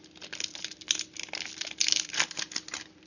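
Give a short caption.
Foil wrapper of a trading card pack crinkling and tearing as it is ripped open by hand and the cards are slid out, in irregular crackles.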